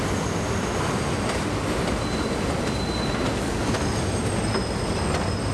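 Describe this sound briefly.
Subway train of R32 and R42 cars rolling over an elevated steel structure.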